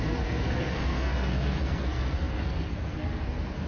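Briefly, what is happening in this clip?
Busy road traffic: a car and London buses driving past close by, their engines making a steady low rumble.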